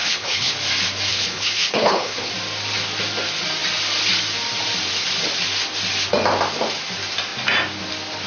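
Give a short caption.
Stir-fry in a carbon-steel wok over a high gas flame.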